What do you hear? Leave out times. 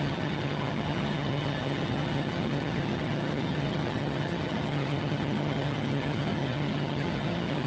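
Steady running noise of a Class 390 Pendolino electric train standing at the platform.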